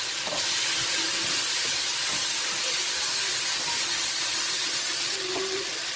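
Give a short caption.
Sliced bitter gourd, tomato and onion sizzling steadily as they sauté in a hot nonstick frying pan, stirred with a spatula.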